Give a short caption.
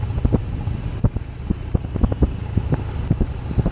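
Motorcycle running on the road, its engine note holding steady under heavy wind noise buffeting the microphone.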